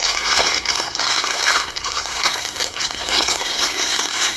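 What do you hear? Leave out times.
Plastic packaging crinkling and tearing as a Funko Soda vinyl figure is pulled out of its black plastic bag and bubble wrap.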